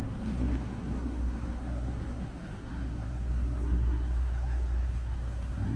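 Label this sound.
rumble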